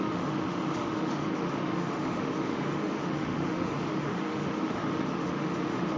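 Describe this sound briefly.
An engine running steadily at a constant speed, an even hum with no changes.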